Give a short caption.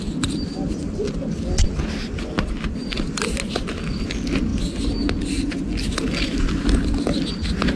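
Hands tearing and squeezing soft bread into groundbait balls: small crackling and rustling handling noises.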